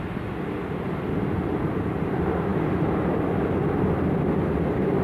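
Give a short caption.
Double-headed JR Freight electric locomotives running light across a railway bridge.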